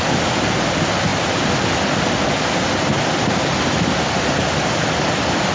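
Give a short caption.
Swollen, muddy river in flood churning over rocks: a steady rush of turbulent water.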